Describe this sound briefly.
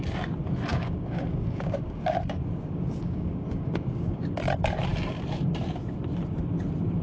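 Road and tyre noise inside the cabin of a 2024 Tesla Model 3 Performance under way, a steady low rumble with scattered light clicks and ticks.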